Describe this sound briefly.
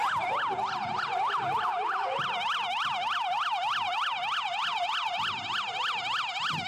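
Sheriff's patrol SUV siren in a fast yelp.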